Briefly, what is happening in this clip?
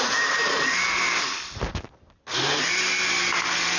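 Countertop blender blending lime gelatin, condensed milk and cream cheese into a thick green cream.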